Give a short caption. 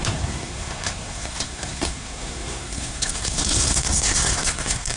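A few soft clicks of trading cards being handled.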